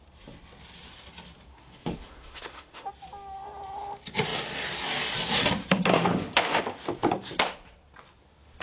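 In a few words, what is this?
utility knife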